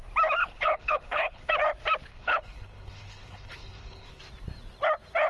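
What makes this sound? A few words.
dog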